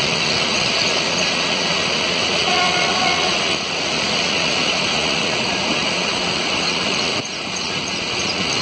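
Running noise of a moving Indian Railways passenger coach, heard from its open doorway: steady rumble and hiss of wheels on rails and rushing air. A brief faint tone sounds about two and a half seconds in.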